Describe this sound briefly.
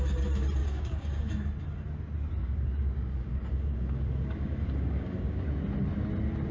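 South Western Railway suburban electric multiple unit pulling away from the platform.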